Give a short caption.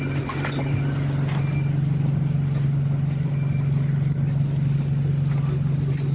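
Bus engine idling steadily, heard inside the bus as a continuous low hum, with a few short clicks and knocks from inside the bus.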